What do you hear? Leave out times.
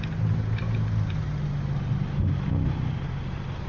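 Traffic jam: a queue of cars, vans and a jeepney idling and creeping past close by, a steady low engine hum.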